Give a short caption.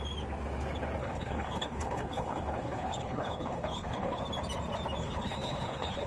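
Bulldozer's diesel engine running steadily under load.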